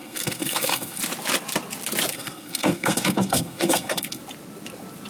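Clattering and rattling of small hard objects being handled in a boat. It comes as a string of sharp clicks in two flurries, the second one louder, and stops a little after the middle.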